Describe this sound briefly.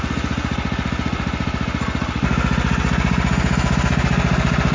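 Woodland Mills HM126 portable bandsaw mill running its first cut: the engine runs steadily under load with a broad hiss of the band blade cutting through a pine log.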